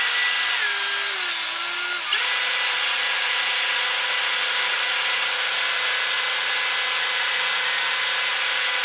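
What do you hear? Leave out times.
Cordless drill running at speed, its motor whining steadily as it spins against the variator fan of a Yamaha Axis 90 scooter to sand it smooth.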